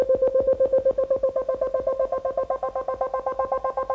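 Fast, even hammer taps on the car's steel sill panel, about eight a second, each with a short metallic ring. The sill is held under tension by a dent-pulling bar while it is tapped.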